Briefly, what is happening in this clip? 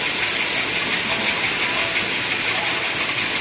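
Automatic wine bottle cap assembly and lining machine running, a steady hiss with its energy high in pitch and no breaks.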